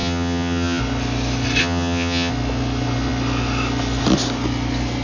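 Steady low hum of the kind electrical equipment makes, with a brief faint sound about four seconds in.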